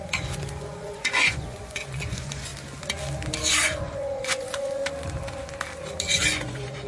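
A metal spatula scrapes against an iron tawa while an egg paratha is folded and turned on it, in several short scrapes a second or two apart, with a faint sizzle of frying.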